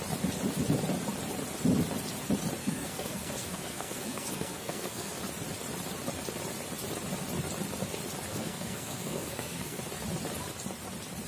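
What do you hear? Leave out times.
Heavy rain falling steadily on foliage and standing water.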